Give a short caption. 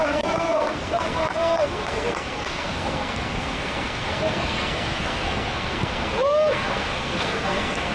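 Open-air sound of a football match: players and nearby spectators calling out and talking.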